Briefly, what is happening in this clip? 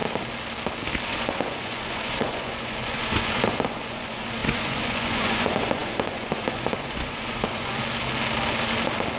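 Aerial fireworks bursting.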